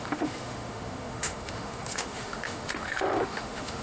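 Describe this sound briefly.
A person eating.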